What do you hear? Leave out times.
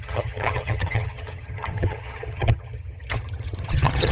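Water splashing and sloshing around a surfboard as a surfer paddles it by hand, picked up by an action camera at water level, over a constant low rumble.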